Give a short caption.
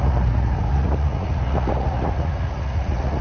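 Deep, steady rumble of jet airliner engines, the sound sitting mostly low.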